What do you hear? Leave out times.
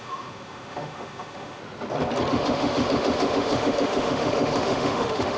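Domestic sewing machine stitching in two runs during free-motion ruler quilting of straight crosshatch lines.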